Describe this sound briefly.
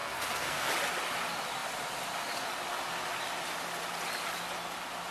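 Buses driving through deep floodwater.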